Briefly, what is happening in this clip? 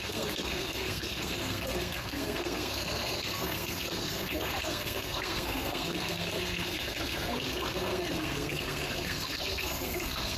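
Water running and trickling steadily.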